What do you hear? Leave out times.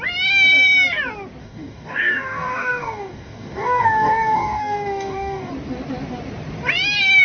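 Domestic cats in a nose-to-nose standoff, yowling: about five drawn-out, rising-and-falling cries with short gaps.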